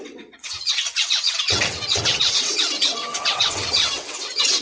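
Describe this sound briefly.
A flock of captive finches, zebra finches among them, calling and chattering densely with many short, high calls, over lower repeated calls.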